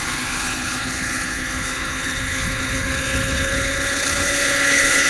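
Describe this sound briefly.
X-Cell 90 RC helicopter in flight, its two-stroke glow engine and rotors giving a steady high-pitched whine. The pitch sags and climbs back several times as it manoeuvres.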